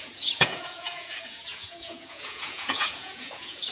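Birds in the background: pigeons or doves cooing low and small birds giving short high chirps. A single sharp click comes a little over half a second in.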